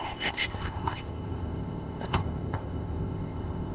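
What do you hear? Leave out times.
Combine engine running, heard from inside the cab, with scattered clicks from the controls.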